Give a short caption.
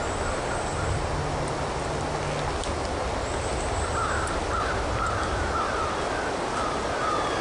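Forest ambience with birds calling in repeated spells of short, harsh notes, crow-like, and faint high thin chirps, with a few small clicks of twigs underfoot.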